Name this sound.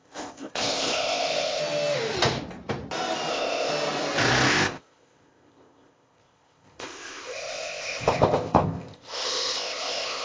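cordless drill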